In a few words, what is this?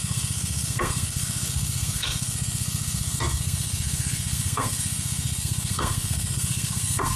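axe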